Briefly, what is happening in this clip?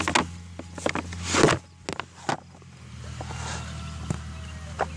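An engine running steadily in the distance, under a string of sharp clicks and knocks from the phone being handled close to the dry grass.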